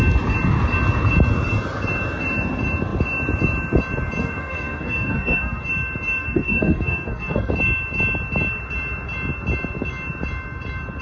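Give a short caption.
Railroad crossing warning bells ringing steadily.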